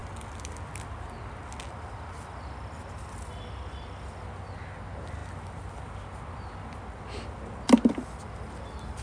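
A steady low hum with scattered faint clicks, and one sharp double knock with a short ring about eight seconds in.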